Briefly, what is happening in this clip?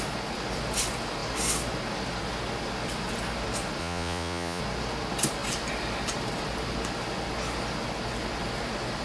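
Instant ramen noodles being slurped and eaten.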